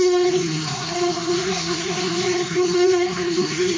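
Electric random orbital sander running steadily on a wooden chopping board, with a motor hum that wavers a little in pitch over the rasp of 120-grit sandpaper on the wood, finish sanding.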